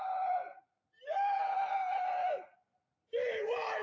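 A person yelling in long, held shouts at a steady pitch: one shout ends shortly after the start, a second lasts about a second and a half, and a third begins near the end, with short silences between.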